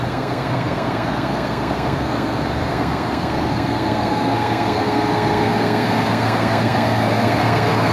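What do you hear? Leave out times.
Mitsubishi Fuso Fighter tanker truck driving past at close range, its diesel engine and tyres growing louder as it approaches.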